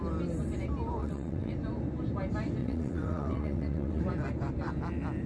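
Steady roar of an airliner's turbofan engines heard inside the cabin in flight, with a cabin public-address announcement in French over it.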